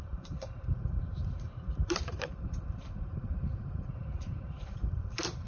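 Black electrical tape being handled and snipped with scissors: a few short, sharp crackles and snips, a pair about two seconds in and another near the end, over a steady low rumble.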